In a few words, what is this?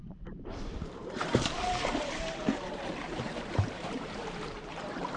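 river water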